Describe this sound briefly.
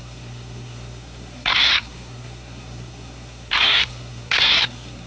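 Camera shutter clicks, six short snaps at uneven gaps, over a steady low hum.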